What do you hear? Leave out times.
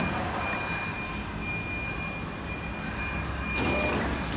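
Automatic PET blow moulding machine running.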